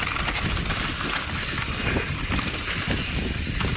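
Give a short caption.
Wind rushing over the microphone and a mountain bike's tyres rolling fast over rough dirt trail, with a constant low rumble full of small knocks as the bike rattles over bumps.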